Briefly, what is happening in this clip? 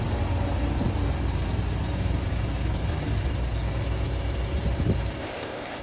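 Liebherr crawler excavator's diesel engine running steadily as a low drone while the arm and bucket work.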